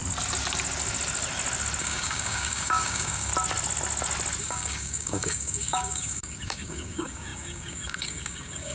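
Metal spoon scraping sauce from a steel pan into a steel bowl: several light clinks, each with a short metallic ring, and one sharp click about six and a half seconds in. A steady high drone runs underneath and stops shortly before that click.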